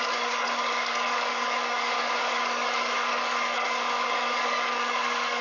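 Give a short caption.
Grizzly G4000 metal lathe running steadily while a half-inch drill bit in the tailstock chuck bores into a spinning aluminum workpiece. It is a steady machine whine with several held tones over a cutting hiss.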